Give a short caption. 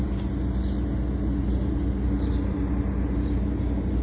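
Steady low rumble and hum of a running motor, unchanging throughout.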